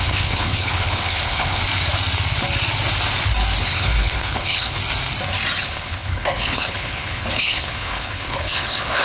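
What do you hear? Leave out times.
Soya chunks frying in a pan with sizzling oil while being stirred.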